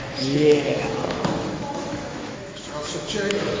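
A man's voice briefly, then a few sharp slaps as hands and forearms strike during a two-person Wing Tsun hand drill on a sports-hall floor.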